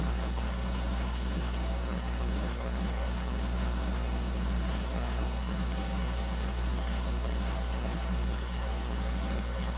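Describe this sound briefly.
Steady electrical mains hum with many overtones over a constant hiss, unchanging throughout and with nothing else on the track: the lecture's sound was not captured.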